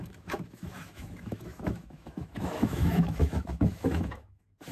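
Cardboard shipping box being handled and opened: flaps scraping and rustling, with scattered knocks and thuds, broken by a moment of silence near the end.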